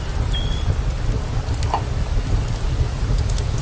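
Outdoor wood fire with a pot simmering on its coals: a steady hissing rush with a few scattered crackles, over a constant low rumble.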